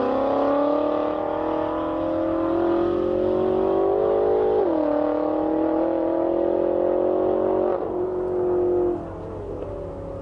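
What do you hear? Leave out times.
BMW M5 F10's twin-turbo V8 with an Akrapovic exhaust idling at low rumble.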